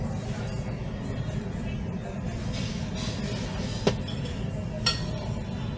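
Airport terminal room tone heard from behind the glass: a steady low rumble, with a sharp click about three and a half seconds in and a short ringing clink about a second later.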